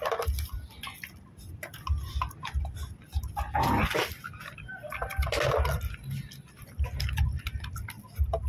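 Dogs close by eating dry kibble and snuffling at the ground, with light ticking clicks and a few short noisy snorts, the loudest about three and a half and five and a half seconds in.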